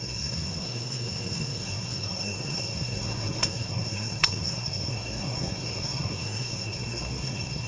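Outdoor ambience: a steady high-pitched whine over a low rumble, with two short clicks about three and a half seconds in. The sound cuts out completely for a moment near the end.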